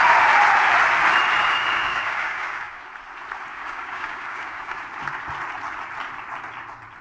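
Audience applauding, loud at first, then fading from about two and a half seconds in and dying away near the end.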